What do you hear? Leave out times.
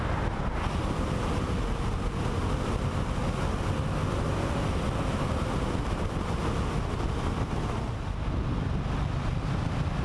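Wind rushing over a helmet-mounted camera microphone on a moving motorcycle, with the Husqvarna's engine running underneath; a faint engine tone rises and falls a little as the ride goes on.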